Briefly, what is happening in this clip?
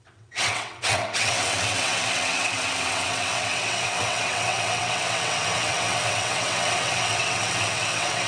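Cordless drill cutting a hole through the stainless steel wall of a brew kettle for a tri-clamp fitting: a few short starts.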